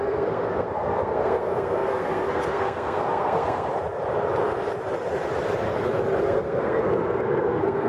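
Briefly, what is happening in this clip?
Twin-engine jet airliner's engines at takeoff thrust, a loud steady jet noise that grows slightly louder as the aircraft climbs out.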